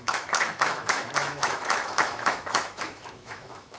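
Audience applauding, with the claps coming about four a second and dying away near the end.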